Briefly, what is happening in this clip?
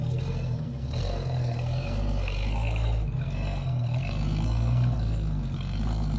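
Jeep Cherokee XJ engine running under load as it crawls up a rocky slope.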